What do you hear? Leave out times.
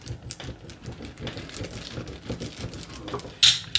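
Hand seam roller with a silicone wheel rolled firmly back and forth over fabric just heat-sealed on the table, pressing the hot weld together, giving a rapid run of small clicks and rattles.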